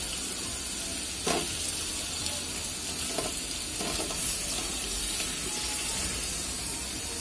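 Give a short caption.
Prawn curry sizzling steadily in a pot on the stove as chunks of bottle gourd are dropped in.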